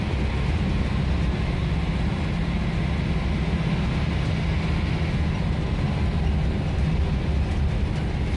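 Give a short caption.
Scania N230UB single-decker bus under way, heard from inside the passenger saloon: its five-cylinder diesel engine gives a steady low drone over road and tyre noise.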